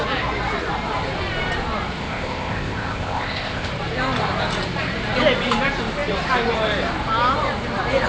南屯市場, Nantun Dist., Taichung City - Traditional Markets
walking in the Traditional Markets, traffic sound, vendors peddling, Binaural recordings, Sony PCM D100+ Soundman OKM II